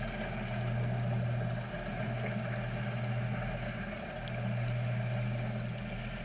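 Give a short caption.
Boat engine noise heard underwater through a GoPro's housing: a steady low drone that dips briefly now and then, with fainter higher hum lines above it.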